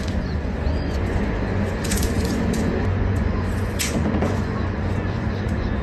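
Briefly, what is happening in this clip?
Cut flower stems being handled and set into a glass vase.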